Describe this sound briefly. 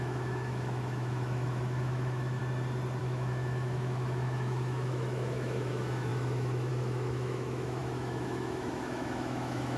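Case 2555 cotton picker running steadily.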